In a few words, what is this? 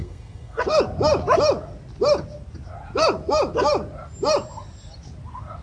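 animal calls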